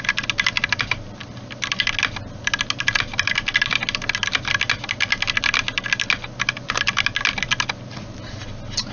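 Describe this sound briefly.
Fast typing on a KBDfans Tofu 60 custom mechanical keyboard with linear NovelKeys Silk Red switches on a brass plate, in runs of keystrokes broken by brief pauses. The board is tray-mounted, so each keystroke makes the case ping, which the builder puts down to the mounting points touching the bottom of the case.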